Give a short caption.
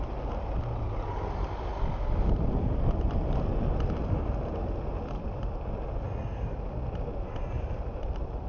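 Wind buffeting the microphone and tyres rolling on asphalt as a Speedway Mini 4 electric scooter is ridden at speed: a steady low rumble with scattered clicks and rattles over bumps.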